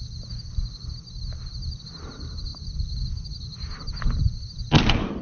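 Insects trilling steadily in the field, then one loud shotgun shot about five seconds in.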